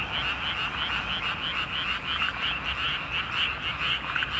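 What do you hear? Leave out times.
Chorus of many rice-paddy frogs calling together: a dense, steady mass of rapid, overlapping croaks that never pauses.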